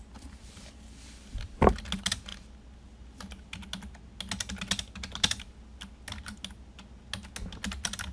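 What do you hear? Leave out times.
Computer keyboard typing: irregular bursts of key clicks.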